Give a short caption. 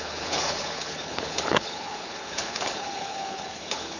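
Interior noise of a Wright Eclipse single-deck bus: a steady low rumble with rattles and clicks from the cabin fittings.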